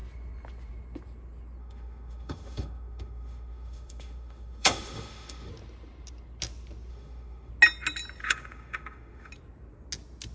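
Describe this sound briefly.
Steel sockets and a ratchet being handled and fitted onto a ceiling fan motor's nut: scattered metallic clinks and clicks over a low, steady hum.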